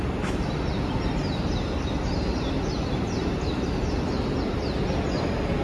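Steady background noise, with a small bird's rapid run of short, high, falling chirps from about half a second in until about five and a half seconds in.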